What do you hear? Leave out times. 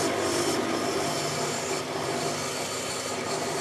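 Band saw cutting through thick solid-wood blocks.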